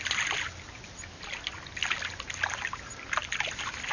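A hooked small trevally (papio) splashing at the surface of shallow water as it is reeled in to the shore, in three short bursts: at the start, about two seconds in, and a smaller one near the end.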